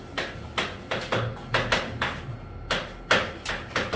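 Chalk writing on a chalkboard: a quick, irregular run of sharp taps and short scratches, about three a second, as each letter and number is stroked on.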